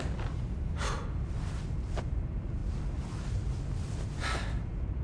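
A man's sleepy breathing and snorts, a few short breaths as he dozes, over a steady low rumble.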